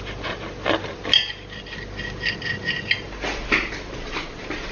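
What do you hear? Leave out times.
A knife scraping through the skin of a roasted potato in soft strokes.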